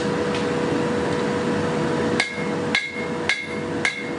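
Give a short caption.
Hammer blows forging a steel sword blade on an anvil.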